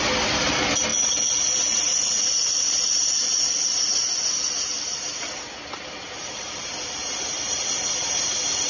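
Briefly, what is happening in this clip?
Metal lathe turning a cylinder sleeve: the machine's running noise with a rattling, gear-like mechanical sound as the tool cuts.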